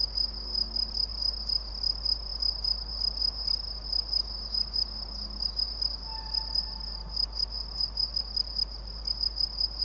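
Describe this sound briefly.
A stridulating insect trilling steadily at a high pitch, pulsing rapidly without a break.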